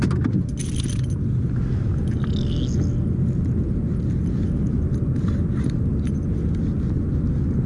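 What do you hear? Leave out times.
Boat motor running steadily, a low rumble with a constant hum.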